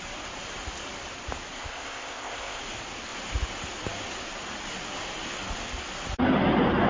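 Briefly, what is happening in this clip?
Rushing water running down the concrete channel of an Intamin river rapids ride, a steady rush.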